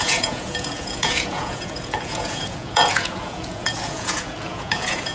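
Roasted, crushed Maggi noodles and chopped vegetables being stirred with a silicone spatula in a glass bowl: a faint, continuous crunchy scraping, with a few sharp clicks, the loudest about three seconds in.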